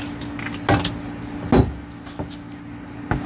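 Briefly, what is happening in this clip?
Water poured from a glass jug over a wet plate collodion tintype in a plastic developing tray, trickling and splashing to stop the development.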